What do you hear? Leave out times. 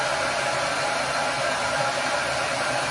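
Handheld hair dryer running, a faint steady hiss of blown air.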